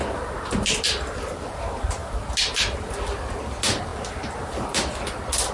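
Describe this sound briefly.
Scattered sharp clicks and light knocks, about nine of them, some in quick pairs, from a person handling things on the rock floor beside a small smoky fire.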